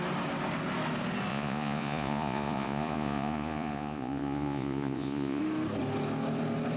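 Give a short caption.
Several Mercedes-AMG GT4 race cars with 4.0-litre twin-turbo V8s accelerating hard in a group. Overlapping engine notes climb in pitch, dropping sharply at upshifts a few times.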